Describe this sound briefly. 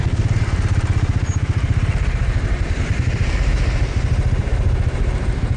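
Motorcycle engine idling steadily: a loud low rumble with a quick, even pulse.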